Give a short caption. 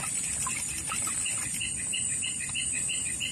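Swamp insects droning steadily at a high pitch.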